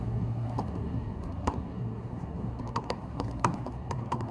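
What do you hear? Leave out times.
Typing on a MacBook laptop keyboard: quick, irregular keystroke clicks, some taps sharper than others, over a steady low hum.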